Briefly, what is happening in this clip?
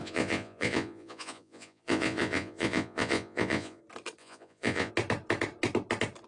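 Claw hammer tapping a blue plastic electrical switch box into a hole in the drywall to seat it flush, in three runs of quick light taps.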